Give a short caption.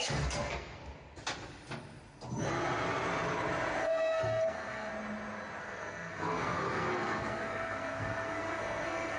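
Takisawa VMC-40 CNC vertical machining centre at work.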